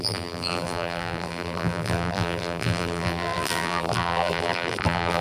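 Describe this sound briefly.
Basketball bouncing on a hardwood gym floor, sharp thuds with a hall echo, mixed with voices and a few short high squeaks of sneakers on the court.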